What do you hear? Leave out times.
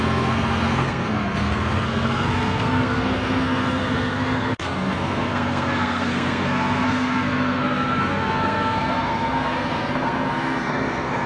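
An engine running steadily.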